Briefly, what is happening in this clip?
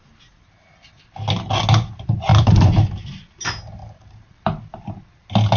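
Irregular clatter, clicks and knocks from handling a plastic bottle and old steel auger bits in a stainless-steel sink, coming in short bursts with pauses between them.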